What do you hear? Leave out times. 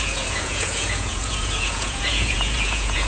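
Chopsticks clicking a few times against a steel hot pot and bowl during eating, over a steady hiss and low rumble, with faint bird chirps.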